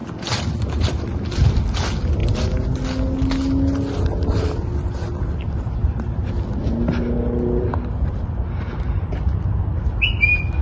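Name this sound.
footsteps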